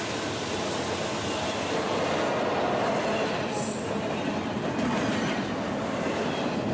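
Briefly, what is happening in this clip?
Norfolk Southern diesel freight locomotive sounding its multi-chime horn.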